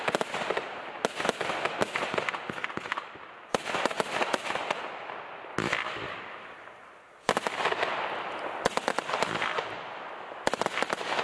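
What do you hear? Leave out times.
Black Panther Fireworks' Legion firework firing shot after shot.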